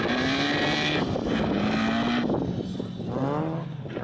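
Off-road racing buggy's engine running hard on a dirt track, its pitch rising and falling with the throttle and gears. The revs climb sharply twice near the end.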